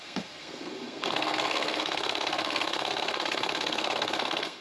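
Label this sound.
power tool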